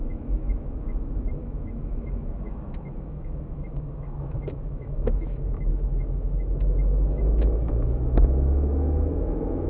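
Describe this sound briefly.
Car engine and road noise heard from inside the cabin while driving, a steady low rumble whose engine note shifts up and down in steps with speed and gear changes, with a few short knocks from the road.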